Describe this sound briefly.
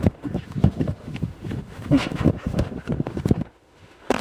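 A string of small coconut bombs (thengai vedi) exploding one after another.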